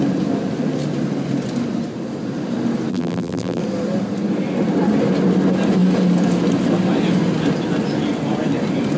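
San Francisco streetcar running along its rails, heard from inside the car: a steady low rumble of motors and wheels that grows a little louder about five seconds in.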